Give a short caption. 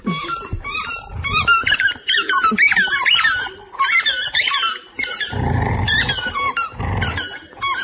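Two dogs chewing rubber squeaky ball toys, making rapid runs of short, high, wavering squeaks that overlap and alternate, with brief pauses. A few short low rumbles come in the gaps.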